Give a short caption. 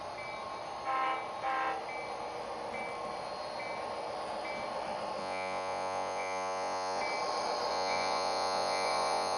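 Econami sound decoder in an HO-scale Athearn SD40-2 locomotive model.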